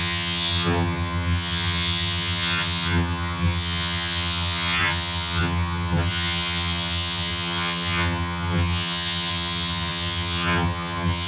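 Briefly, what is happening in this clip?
Carpet-extraction cleaning machine running with a steady hum while its hand tool hisses, spraying and sucking water out of the stair carpet.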